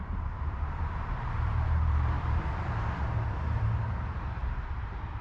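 A rushing noise with a low rumble beneath it, swelling to a peak in the middle and easing off again.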